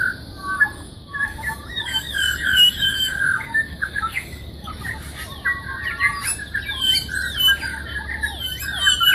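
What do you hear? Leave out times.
Chorus of many New Zealand bellbirds (korimako) singing together, dense overlapping chirps and short gliding notes that swell and ebb in waves.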